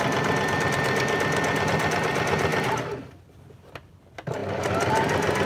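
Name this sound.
sewing machine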